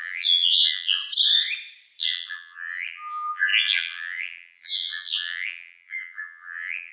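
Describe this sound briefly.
Birds chirping.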